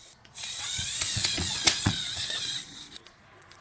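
LEGO Power Functions electric motors whirring through plastic Technic gears, with a wavering whine and a few sharp clicks. It starts about half a second in and stops near three seconds.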